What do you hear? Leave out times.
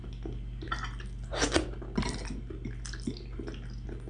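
Close-miked sounds of eating with the fingers from a plate: scattered short clicks and clinks of hand, food and plate, with chewing and lip smacks between. A steady low hum runs underneath.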